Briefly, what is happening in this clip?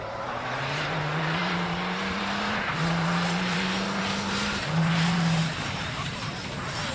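Rally car engine accelerating hard through the gears on a gravel stage: each gear's rising pitch is cut short by a quick upshift. It comes first at a distance.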